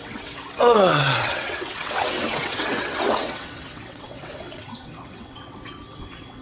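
Floodwater sloshing and splashing as someone wades through it, then settling to a quieter trickle. About half a second in there is a loud voice-like sound that falls in pitch.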